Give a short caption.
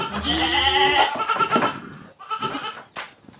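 Goats bleating repeatedly, a series of wavering calls one after another.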